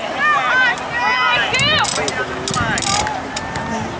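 Indistinct voices of players and spectators calling out across a soccer field in short, high-pitched shouts, with a few brief clicks in the second half.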